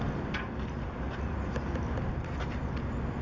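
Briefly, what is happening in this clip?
New York City subway train running on the elevated track, a steady heavy rumble with scattered clicks and a few faint high squeaks.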